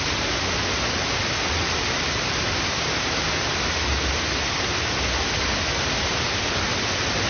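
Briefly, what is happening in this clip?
Small waterfall: water spilling over a rock ledge and splashing into a foaming pool below, a steady, even rush.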